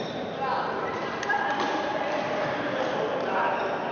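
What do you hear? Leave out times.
Badminton rackets hitting shuttlecocks: many short, sharp strikes from rallies on several courts, ringing in a large sports hall, over steady voices chatting.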